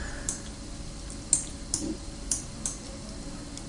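Computer mouse clicking about half a dozen times, light, sharp clicks spaced irregularly, over a faint steady hum.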